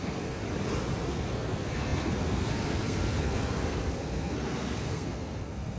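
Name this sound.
ocean waves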